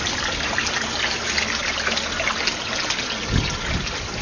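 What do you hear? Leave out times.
Water pouring steadily from PVC pipe outlets and splashing into the tanks of an aquaponics system as it circulates, a continuous trickling and splashing.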